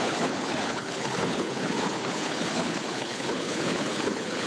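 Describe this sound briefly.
Stadium fireworks.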